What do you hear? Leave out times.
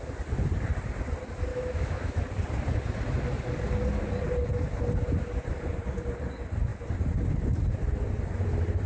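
Wind buffeting the microphone.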